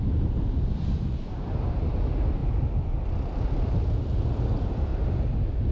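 Wind buffeting the microphone over ocean surf breaking and washing against a rocky shore ledge: a steady rushing noise, heaviest in the low rumble.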